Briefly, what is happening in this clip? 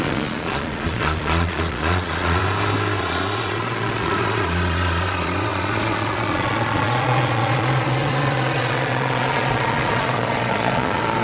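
Diesel farm tractor engines working hard under load as they drag a tractor-pulling sled, a steady heavy drone throughout.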